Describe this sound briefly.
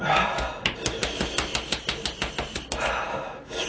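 A man breathing hard through an open mouth, with long hissing breaths in and out, his mouth burning from an extremely hot chip.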